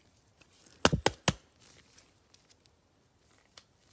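Three quick knocks of a hard plastic card top loader against the tabletop, about a fifth of a second apart, followed by a few faint light ticks of handling.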